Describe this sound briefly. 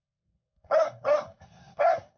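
A Welsh corgi barking repeatedly from inside a wire pet pen: about two dozen sharp barks, often in quick pairs.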